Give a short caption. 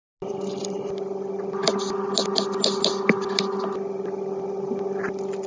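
Kitchen knife cutting pickle slices on a wooden cutting board.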